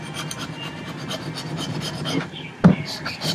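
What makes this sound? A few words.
kitchen knife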